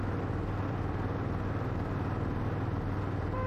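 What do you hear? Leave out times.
Miniature Class 91 InterCity replica locomotive running along its track with a steady low drone.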